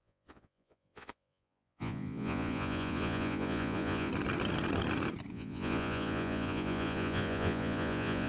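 Two-stroke chainsaw running at full throttle while cutting through wooden boards, easing off briefly midway and then cutting off near the end. Before it starts, a couple of sharp hammer knocks on the wooden frame.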